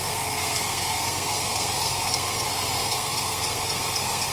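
2005 Chevrolet Silverado's 4.3-litre V6 idling, still cold shortly after a 15-degree cold start. A steady hum with a light, high-pitched ticking about five times a second.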